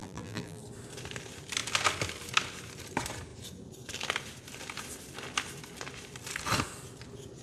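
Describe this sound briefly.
Hands crushing and crumbling soft, dusty reformed gym chalk: irregular soft crunches and crumbling rustles.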